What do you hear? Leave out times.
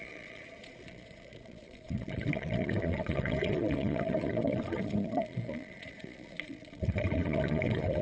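Scuba regulator breathing heard through an underwater camera housing.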